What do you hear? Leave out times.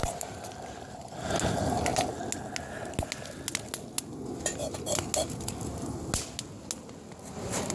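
Wood campfire crackling.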